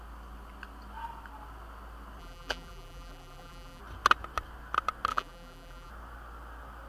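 Steady hiss with a low hum underneath, broken by a single sharp click and then a quick run of about seven sharp clicks between about four and five and a half seconds in.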